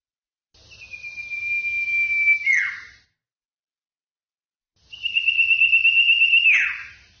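Common iora (cipoh) singing: two long whistled notes, each held on one pitch for a second or two and then dropping sharply at the end, the second a little higher than the first.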